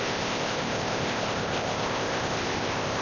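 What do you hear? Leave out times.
Mountain stream rushing over boulders in small cascades, a steady, unbroken rush of water.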